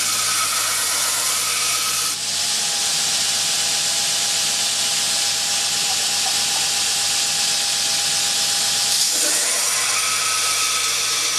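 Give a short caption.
Belt grinder running, with a forged XC75 carbon-steel knife blade pressed against the abrasive belt to grind the cutting-edge bevels.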